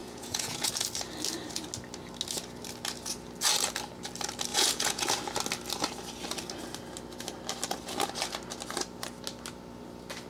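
Foil wrapper of a trading-card pack crinkling and tearing as it is opened by hand: a run of crackling rustles, with the sharpest tears about three and a half and four and a half seconds in.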